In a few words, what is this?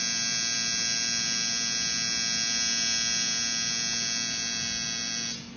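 TIG welding arc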